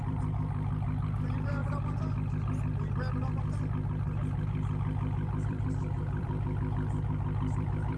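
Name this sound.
car engine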